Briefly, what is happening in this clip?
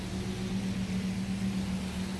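Lamborghini Huracán's V10 idling with a steady low hum, over an even hiss of traffic on wet pavement.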